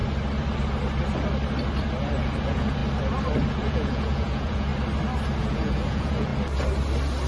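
A vehicle engine idling steadily with a low hum; its note shifts slightly near the end.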